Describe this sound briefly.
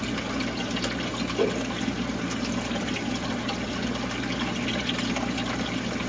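Steady running, trickling water of a saltwater reef aquarium's circulation, with a faint low hum underneath and one brief tick late on.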